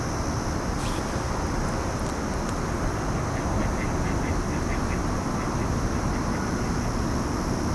琵琶湖, Taitung - Lake night
The park at night, Duck calls, The distant sound of traffic and Sound of the waves, Zoom H6 M/S